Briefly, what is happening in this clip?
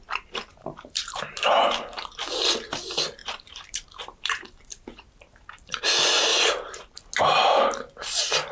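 Close-miked chewing of spicy soupy boneless chicken feet and bean sprouts: quick wet mouth clicks and crunching throughout, broken by several louder slurps of broth and sprouts.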